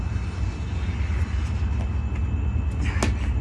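A person doing burpees on an exercise mat, with one sharp slap about three seconds in, over a steady low rumble and a faint steady high tone.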